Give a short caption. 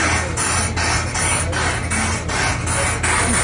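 Rhythmic hissing, swishing strokes from the 1901 paddle steamer Spiez getting under way.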